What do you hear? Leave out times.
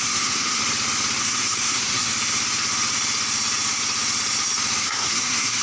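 Engine-driven sawmill band saw running steadily, its blade ripping through albasia timber.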